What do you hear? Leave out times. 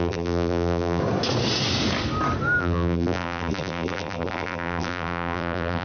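Skateboard rolling on concrete.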